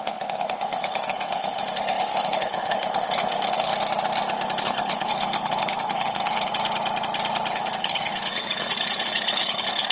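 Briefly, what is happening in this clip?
Sachs 50cc two-stroke single-cylinder moped engine running on its stand with a steady buzz.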